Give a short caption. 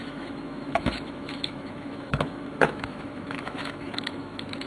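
Foil Yu-Gi-Oh booster pack being worked open by hand and its cards handled: scattered small clicks and crinkles.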